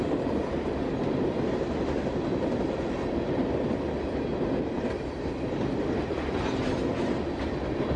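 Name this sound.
freight train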